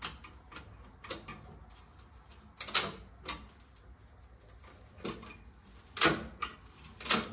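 Irregular metal clicks and clanks of a hand tool and loose parts while a riding mower's steering column is taken apart, with sharper knocks about two and a half seconds in and twice near the end.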